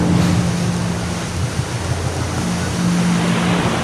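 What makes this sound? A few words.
waves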